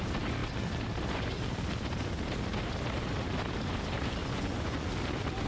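Wind buffeting the microphone of a camera mounted low by a motorcycle's front wheel at highway speed, a loud, dense rush mixed with road noise. It starts and stops abruptly.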